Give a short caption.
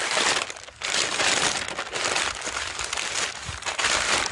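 Sheets of newspaper crinkling and rustling as they are folded, crumpled and twisted around a sweet potato to wrap it. The rustling comes in uneven handfuls.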